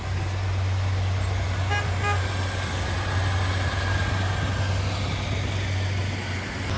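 Car-hauler semi truck driving past with a loud steady low engine drone, and two short horn toots about one and a half seconds in.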